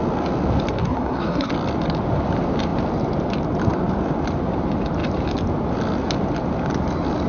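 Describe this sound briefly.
A calico cat eating from a bowl: faint, sharp, irregular clicks of chewing and crunching food over a steady background rush.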